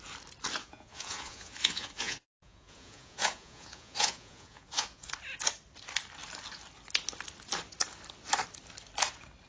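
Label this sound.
slime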